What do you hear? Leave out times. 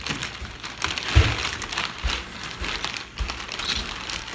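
Clear zip-top plastic bag crinkling as it is handled, with loose Lego pieces clicking onto a stone countertop.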